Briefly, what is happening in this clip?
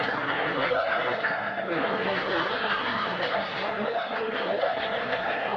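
Studio audience laughing without a break, many voices overlapping at a steady, loud level.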